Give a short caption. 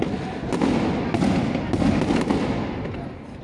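Fireworks display.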